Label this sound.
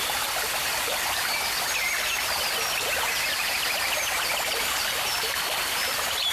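stream and birds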